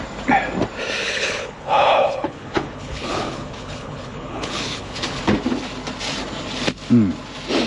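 Rustling and handling noises with a few sharp clicks and knocks as items and a cloth are moved about and stuffed into an overhead storage pocket in a truck cab.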